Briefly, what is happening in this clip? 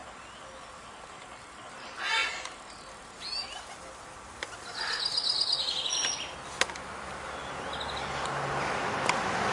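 Birds calling in a garden.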